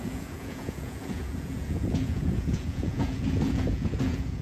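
Open goods wagons (BOXN type) of a freight train rolling past close by: a steady low rumble with the wheels clacking over rail joints, getting louder about halfway through.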